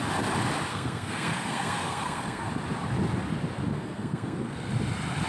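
Sea waves breaking and washing up the sand at high tide, with a louder surge about half a second in. Wind buffets the microphone with a gusty low rumble.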